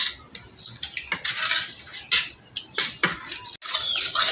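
Metal spoon stirring thick cornstarch-and-water paste in a stainless steel pot, scraping and clicking irregularly against the pot as the lumps are beaten out.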